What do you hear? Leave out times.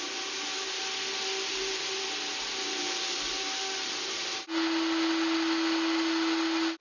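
Rotary floor buffer's motor running steadily as its abrasive screen pad buffs a hardwood floor, with a steady hum and tones. The sound changes abruptly several times.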